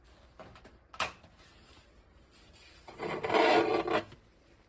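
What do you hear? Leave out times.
Scattered kitchen handling sounds.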